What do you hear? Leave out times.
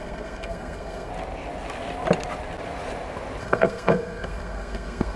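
Scattered, irregular sharp knocks and taps of dough being worked on a wooden board, with a knife and rolling pin, over faint background voices.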